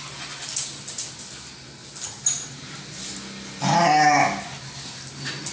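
Dogs play-fighting: a couple of light knocks early on, then about three and a half seconds in one dog lets out a single loud, wavering growling yelp lasting under a second.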